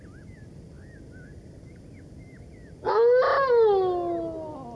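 Golden jackal giving a single loud howl about two and a half seconds in: it rises briefly, then slides down in pitch and trails off over about two seconds.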